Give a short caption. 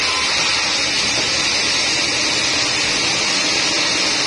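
Sawmill band saw running steadily as its blade rips lengthwise through a teak log, an even, hissing whine.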